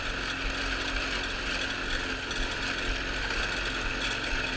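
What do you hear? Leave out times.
Walk-behind gasoline lawn mower engine running steadily while mowing grass, a continuous mechanical whirr.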